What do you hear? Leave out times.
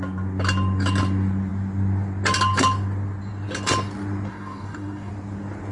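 Golf balls clicking one by one into the metal tube of a PGM portable golf ball picker as it is pressed down over them on grass, each ball knocking against those already inside.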